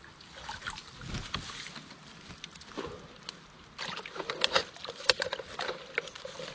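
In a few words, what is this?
swimming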